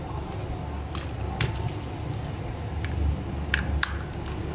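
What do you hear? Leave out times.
Small clicks, taps and rattles of hard plastic being handled: a toy praying mantis and its black plastic battery box picked up, turned over and set down on a work mat.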